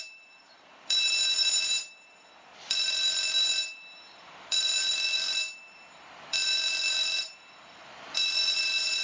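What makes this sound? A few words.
freight train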